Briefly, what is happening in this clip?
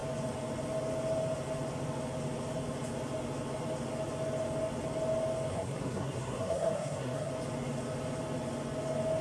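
A steady machine hum with a constant whining tone, from a running motor such as a fan or household appliance.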